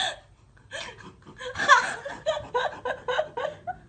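A person laughing in a run of short, breathy bursts, with a sharp gasp-like breath at the start.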